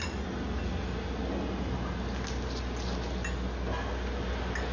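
Kitchen knife cutting boiled potatoes over a glass bowl, with scattered light clicks and clinks as the blade and the dropped pieces touch the glass, over a steady low hum.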